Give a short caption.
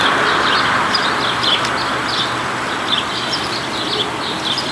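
Small songbirds chirping repeatedly over a steady outdoor hiss.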